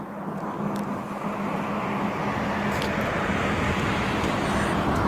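A Nagoya Rinkai Railway diesel locomotive's engine running with a steady low hum, growing gradually louder.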